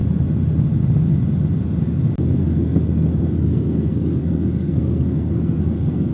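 Jet airliner cabin noise in flight: the deep, steady rumble of the engines and rushing air heard from a window seat, with a faint steady high whine over it.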